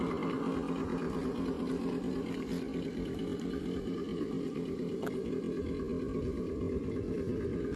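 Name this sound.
engine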